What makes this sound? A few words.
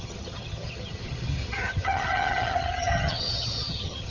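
rooster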